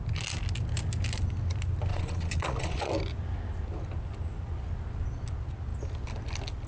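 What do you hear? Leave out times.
Coiled high-pressure hose being unwrapped and handled, with scattered light clicks and rustles as its ties come off and its metal end fitting knocks about. A low steady hum runs underneath.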